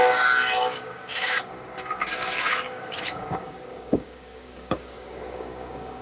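Radial arm saw with a dado head cutter cutting a rabbet across the end of a wooden rail: a loud cutting noise over a steady whine, which breaks into shorter bursts as the cut is made in passes and stops about three seconds in. A few light knocks follow.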